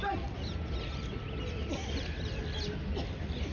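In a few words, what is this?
drill command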